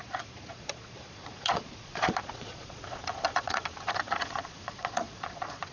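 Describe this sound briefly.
Hands working a plastic garden-railway wagon's coupler against the model locomotive's coupler, which do not fit each other: irregular clicks and knocks of plastic being handled close up.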